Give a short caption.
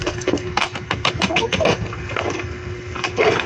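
Coins clinking as they are picked up and stacked by hand into columns.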